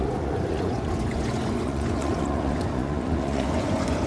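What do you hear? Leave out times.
Wind rumbling on the phone's microphone over the wash of ocean surf.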